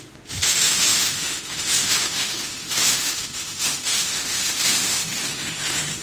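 Thin plastic bags crinkling and rustling as a sneaker is handled and pulled about in them, in uneven swells with a short lull just under half a second in.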